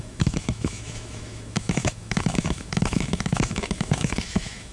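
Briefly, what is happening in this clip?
Close-miked ASMR trigger sounds: rapid clusters of clicks and crackles with low muffled thumps, coming in bursts separated by quieter pauses.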